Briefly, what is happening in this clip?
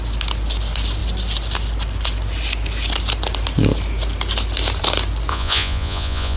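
A strip of printer paper being folded and creased by hand: faint, scattered crinkles with a few sharper paper crackles.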